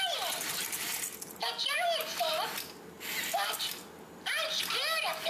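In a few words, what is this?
talking toy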